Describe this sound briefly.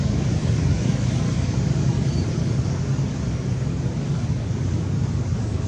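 Steady low rumbling background noise with no separate events.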